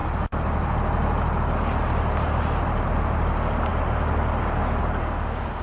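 Diesel engine of a Junttan PM 25H pile driving rig running steadily with a low hum, with no hammer blows. The sound drops out for an instant about half a second in.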